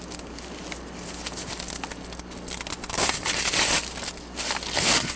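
A package being torn and crinkled open: faint rustling at first, then louder, dense crinkling and tearing in the last couple of seconds.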